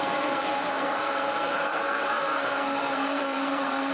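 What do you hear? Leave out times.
Motor vehicles running on a road.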